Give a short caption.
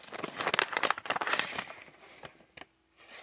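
Paper rustling and crinkling as a mailed envelope is handled and opened.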